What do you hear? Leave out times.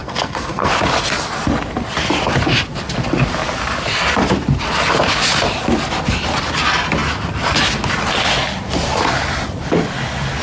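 Thick sketchbook pages being turned and handled: irregular soft rustles, flaps and light taps of heavy paper, many times over.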